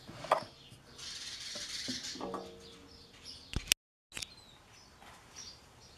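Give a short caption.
Wood and jig handled on a table saw that is not running.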